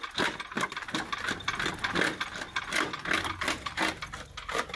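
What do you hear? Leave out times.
Small electric jaw crusher crushing stone.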